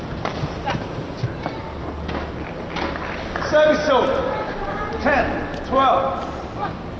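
Rackets strike a shuttlecock in a quick badminton exchange, sharp clicks about half a second apart. After the rally, two short high-pitched voice calls are the loudest sounds.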